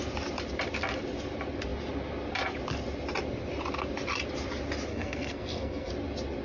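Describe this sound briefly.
Small scissors snipping the corner off a watercolour card panel: a few faint, scattered snips, with card and paper being handled and rubbed between them.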